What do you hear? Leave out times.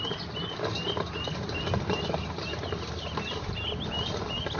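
Ducklings peeping in a rapid, near-continuous series of short high calls while they scrabble and peck at feed in a stainless steel bowl, their feet and bills scuffling against the metal.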